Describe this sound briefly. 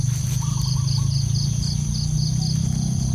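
Steady drone of insects.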